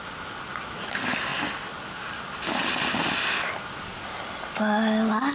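A short rush of breath about two and a half seconds in, then a voice starts singing slow, held notes near the end.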